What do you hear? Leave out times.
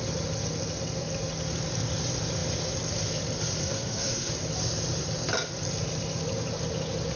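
Flank steak searing in olive oil in a hot non-stick pan, a steady sizzle, with a few sharp clicks of metal tongs.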